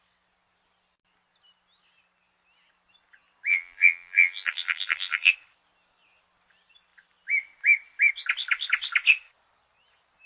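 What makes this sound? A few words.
bird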